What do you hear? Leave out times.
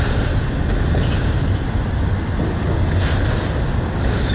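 Freight train's autorack cars rolling past: a steady rumble of steel wheels on the rails, with scattered clicks as the wheels pass over the track.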